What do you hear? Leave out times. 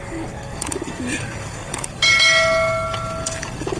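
Racing pigeons cooing softly in a crowded transport crate.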